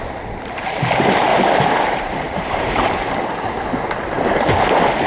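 Small waves washing in shallow surf, with wind rumbling on the microphone; the wash swells up about a second in and again near the end.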